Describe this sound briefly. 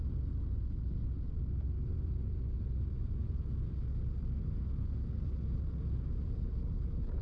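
Steady low rumble of a moving vehicle's road noise, with wet tyres on the road.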